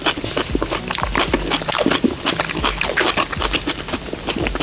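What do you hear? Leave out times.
Crunching and chewing of crispy fried tofu-skin skewers with greens, a dense run of small crackles.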